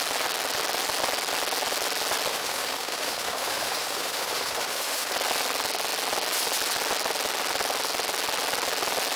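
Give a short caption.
Motor-driven rebar bending machine running steadily, a loud dense rattling clatter.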